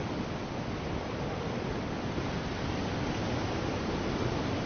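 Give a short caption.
Storm at sea.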